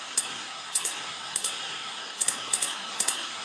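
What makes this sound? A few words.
computer mouse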